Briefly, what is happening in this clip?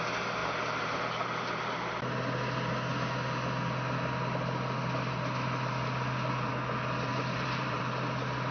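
Heavy diesel road-construction machinery running steadily, with a low engine drone.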